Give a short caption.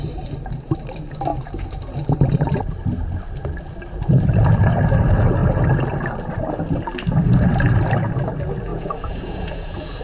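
A scuba diver breathing through a regulator underwater.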